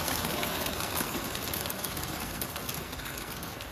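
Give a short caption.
Lionel 726 Berkshire toy steam locomotives running double-headed with their freight cars on three-rail tubular steel track: a steady clattering rumble of metal wheels on the rails and the engines' motors.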